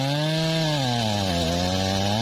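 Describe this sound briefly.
Stihl two-stroke chainsaw at full throttle cutting into the base of a standing teak trunk.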